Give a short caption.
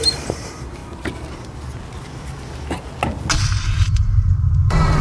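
Split firewood pieces knocking and clattering as they are handled at the furnace of a wood-fired generator: scattered sharp knocks.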